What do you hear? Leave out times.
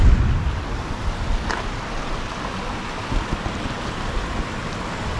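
Small stream running over rocks, a steady rush of water.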